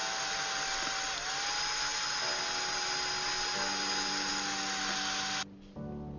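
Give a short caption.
Electric hand mixer beating egg whites for macaron meringue: a loud, steady motor whine with the beaters whirring in the bowl.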